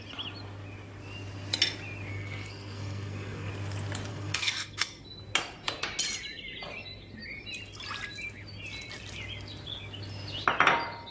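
A metal spoon clinking and scraping against a bowl and a stainless steel pot as tomato paste is spooned over stuffed vine leaf rolls. A few sharp clinks are scattered through it, the loudest near the end.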